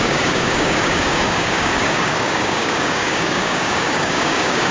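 Steady rush of fast-flowing muddy floodwater, an even hiss with no breaks.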